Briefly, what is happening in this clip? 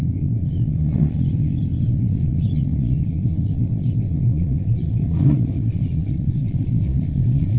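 Steady low rumble of a car heard from inside its cabin as it idles and creeps forward in a queue.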